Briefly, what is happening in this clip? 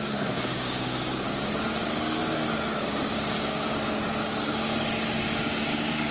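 Suzuki Samurai 4x4's engine running at low revs while crawling off-road, its pitch dipping and rising again and again as the throttle is worked.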